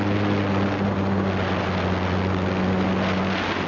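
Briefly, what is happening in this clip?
DJI F450 quadcopter's motors and propellers whirring steadily, heard from on board, with a hissing rush of wind over the microphone.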